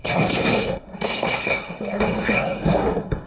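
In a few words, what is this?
plastic parts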